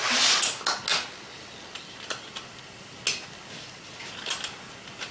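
A nut and washers being taken off a lawn tractor's front stub axle by gloved hands: a brief scrape, then a scattering of small, separate metal clicks and clinks.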